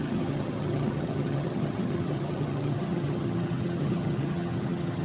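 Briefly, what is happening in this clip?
Room tone.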